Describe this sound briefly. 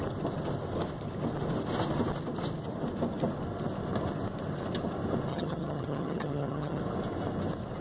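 Steady engine and road noise heard inside a vehicle's cab while driving in traffic.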